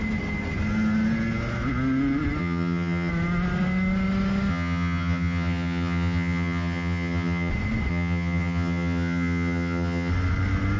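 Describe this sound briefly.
Rotax Junior Max 125cc single-cylinder two-stroke kart engine at racing speed, heard onboard.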